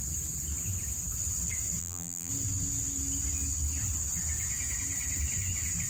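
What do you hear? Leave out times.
Insects droning in one steady high-pitched whine without a break.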